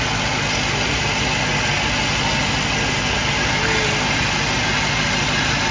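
Dodge Charger Hellcat's supercharged 6.2-litre HEMI V8 idling steadily after a long warm-up.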